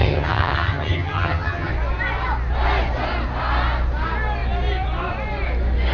Tamsui District, New Taipei City - Tourists and protest
A lot of tourists, Protest crowd walking through
Please turn up the volume a little. Binaural recordings, Sony PCM D100+ Soundman OKM II